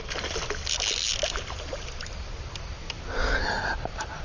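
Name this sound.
insect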